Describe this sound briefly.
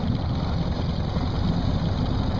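Boat motor running steadily at trolling speed, a low hum under a hiss of wind and water.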